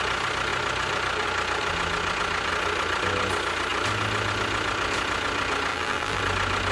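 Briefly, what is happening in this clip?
Tractor engine running steadily.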